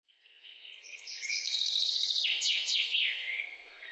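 Birdsong fading in after about half a second of silence: rapid trilled notes, then several quick downward-sweeping whistles, easing off near the end.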